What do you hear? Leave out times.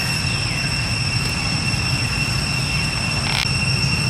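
Steady outdoor ambience: a continuous high-pitched whine with a higher overtone above it, over a low steady rumble.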